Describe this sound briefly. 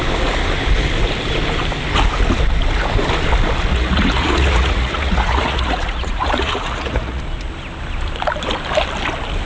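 Wind buffeting the microphone over water sloshing and splashing around a kayak.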